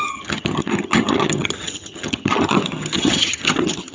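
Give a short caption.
Clear plastic wrapping crinkling and a cardboard parcel being handled and opened.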